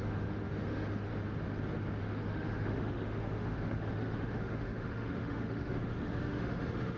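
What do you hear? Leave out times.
Honda CG Titan motorcycle's single-cylinder engine running steadily at highway speed, mixed with wind and road noise at the helmet camera.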